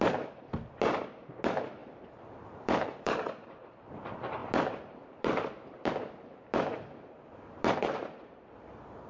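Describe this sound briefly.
Aerial fireworks bursting in quick succession.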